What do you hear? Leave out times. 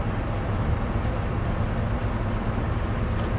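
A vehicle engine idling, a steady low hum, with a few faint clicks.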